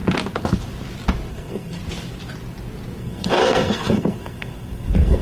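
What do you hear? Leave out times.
A hard-shell suitcase being handled on a quilted bed.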